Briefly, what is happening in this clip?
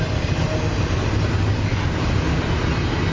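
Double-stack intermodal well cars rolling past at speed: a loud, steady rumble of steel wheels on the rails.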